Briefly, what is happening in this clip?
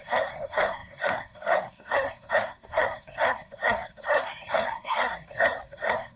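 Electric breast pump running.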